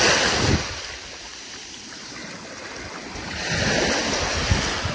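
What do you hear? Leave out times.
Small waves washing ashore, the surf rising and falling in four or five slow surges, with wind rumbling on the microphone.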